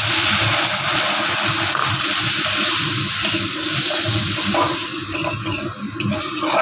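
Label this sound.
water in hot oil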